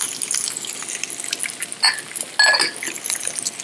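Chopped vegetables sizzling and crackling in hot olive oil in a frying pan as celery is tipped in to saute. A couple of short knocks or clinks sound about two to three seconds in.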